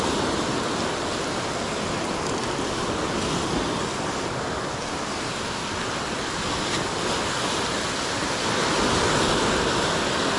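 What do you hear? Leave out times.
Sea surf breaking and washing over a rocky shore ledge, with wind buffeting the microphone.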